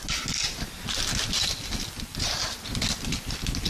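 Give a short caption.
Clear plastic parts bag crinkling and rustling as it is handled and emptied, with small resin kit parts clicking into a plastic tub.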